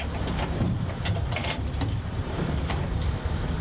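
A boat's engine runs steadily under way, with scattered sharp clinks and rattles from the cable and fittings being paid out over the stern.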